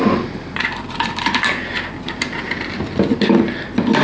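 An airsoft M4's stock being handled and slid onto its buffer tube: a run of hard clicks, knocks and scrapes, the loudest knocks about three seconds in and again near the end.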